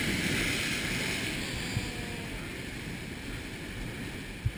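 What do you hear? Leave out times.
Sea surf washing and foaming over a rocky shore, a steady rushing, with wind on the microphone and a couple of soft low thumps.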